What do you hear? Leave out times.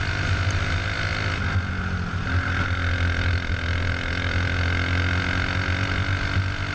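Racing kart engine heard from on board, running hard around a dirt oval: its pitch climbs steadily down each straight and drops sharply as it lifts for each turn, several times over.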